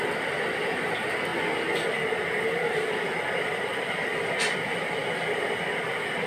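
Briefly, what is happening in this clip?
Commercial gas wok range burner running with a steady rushing noise while oil and a yellow mixture fry in the wok, with a metal ladle knocking against the wok now and then.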